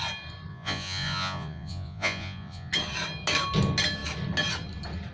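A spatula knocking and scraping against a thin metal kadai while a curry gravy is stirred: about seven sharp taps at uneven intervals, several leaving a short metallic ring, over a steady low hum.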